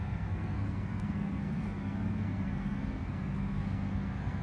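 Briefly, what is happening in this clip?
Steady low engine drone with traffic noise around it, holding one pitch with no change.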